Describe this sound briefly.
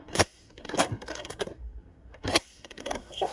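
Plastic toy fire truck being handled and turned over in a cardboard box of toy vehicles: scattered clicks, knocks and scraping rustles.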